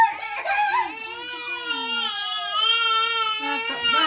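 Jack-Jack toy doll playing a recorded baby cry: one long wavering wail, with a second cry overlapping it.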